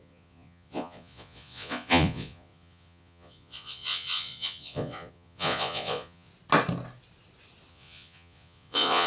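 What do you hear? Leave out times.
Wire balloon whisk beating eggs and oil in a mixing bowl: scattered clinks and short scrapes of metal spoon and whisk against the bowl.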